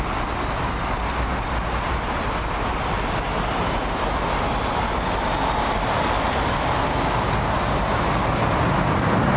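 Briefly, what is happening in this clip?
Airliner jet engines running as Airbus A320-family jets move along the runway.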